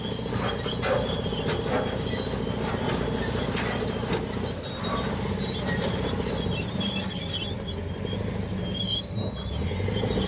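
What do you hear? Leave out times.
Fiat-Hitachi FD30C crawler dozer's diesel engine running hard under load as it pushes, with its steel tracks giving a high metallic squeal that comes and goes.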